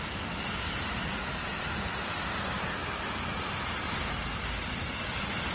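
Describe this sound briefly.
Long intermodal freight train of curtain-sided trailers on low wagons rolling past, a steady rumble of wheels on rail.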